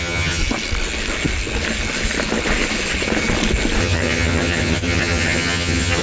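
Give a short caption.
Bicycle being ridden over a rough trail.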